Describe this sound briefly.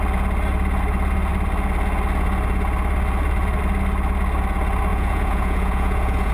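Mini-dwarf race car's engine heard from inside the cockpit, idling steadily.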